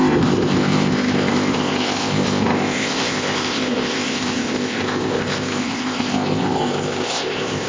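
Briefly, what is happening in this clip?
Several small-car engines revving up and down at once, their pitches rising and falling over one another in a continuous din, as compact demolition derby cars drive and manoeuvre in the arena.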